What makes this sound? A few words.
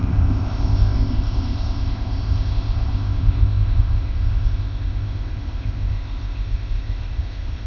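freight train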